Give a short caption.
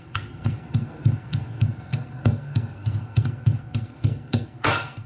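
Pestle pounding ginger, garlic and green chillies in a black stone mortar.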